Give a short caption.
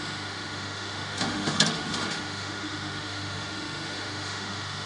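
Starpizza Ballmatic dough divider-rounder running with a steady motor hum.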